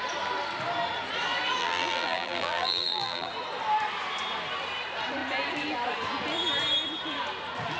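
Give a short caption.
Indoor volleyball rallies in a gym: the ball struck on serves and hits.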